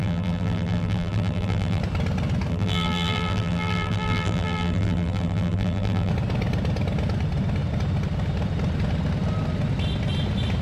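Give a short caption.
Harley-Davidson V-twin motorcycle engines rumbling steadily at parade pace. Horns sound in three bursts of short, repeated beeps.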